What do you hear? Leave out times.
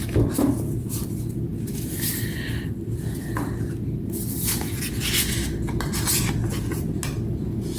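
Lemurian Starchild Oracle cards being handled, sliding and flicking against one another as they are shifted in the hand. There are scattered soft rustles and light taps, faint throughout.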